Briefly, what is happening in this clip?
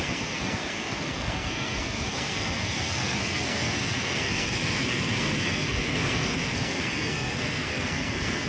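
Wind buffeting the microphone in a steady, gusty rumble, over the continuous hiss of ocean surf.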